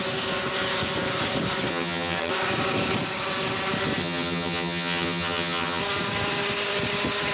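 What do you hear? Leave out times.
Cabin sound of a 1988 Honda CRX Si race car's four-cylinder engine under hard acceleration, heard over wind and road noise.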